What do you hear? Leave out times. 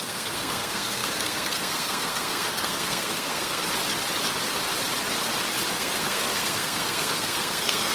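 Steady rain falling in a thunderstorm: an even, unbroken hiss of downpour.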